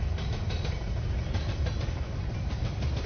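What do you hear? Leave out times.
Empty covered hopper cars of a long freight train rolling past on steel rails: a steady, loud rumble of wheels on track with frequent irregular clicks and clacks.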